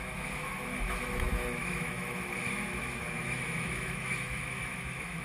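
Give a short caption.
Motorcycle engine idling steadily.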